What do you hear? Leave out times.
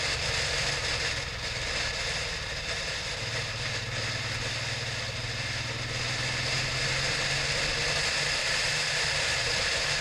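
Onboard sound of a motorcycle on the move, picked up by a camera mounted on the bike: a steady engine drone under a constant hiss of wind and road noise.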